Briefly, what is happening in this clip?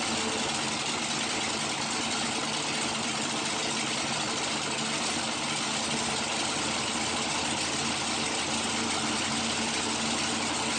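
Supercharged V8 engine of a front-engine dragster idling steadily, warming up, since it takes a long time to build heat.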